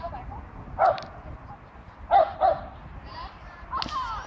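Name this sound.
dog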